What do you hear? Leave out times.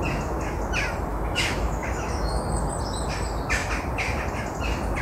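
Wild birds chirping and calling in many quick short notes from the trees.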